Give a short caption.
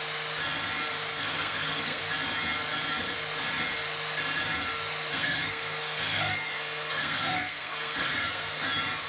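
Angle grinder with an abrasive disc grinding a steel tube frame.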